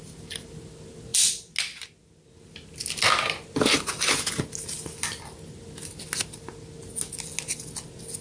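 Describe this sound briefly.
Unboxing handling noises.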